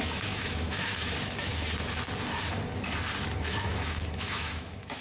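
Wooden spatula stirring whole spices dry-roasting in a pan: a dry rustling scrape of bay leaves and seeds with each stroke, about two or three strokes a second, with a light crackle as the spices reach the end of roasting. The sound fades away near the end.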